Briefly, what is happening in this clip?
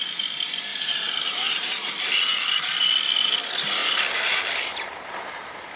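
Tamiya TT-02 four-wheel-drive RC car's electric motor and gear drive whining, rising and falling with the throttle, as the car slides around on hard plastic tyres on asphalt.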